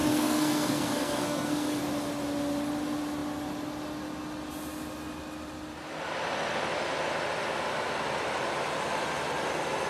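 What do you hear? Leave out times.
Tractor engine running loudly and steadily as a Penta DB40 silage trailer unloads chopped corn.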